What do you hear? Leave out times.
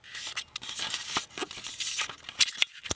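Camera handling noise: an irregular run of scratchy rubbing and sharp clicks as the camera is grabbed, swung around and refocused close to the microphone.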